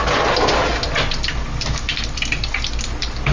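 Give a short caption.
Egg rolls deep-frying in hot peanut oil in a stainless steel pot: a steady crackling sizzle with many small pops.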